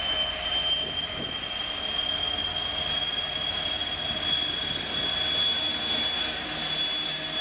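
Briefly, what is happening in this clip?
TEP70 diesel passenger locomotive passing close by, its engine running with a steady high whine over a low drone.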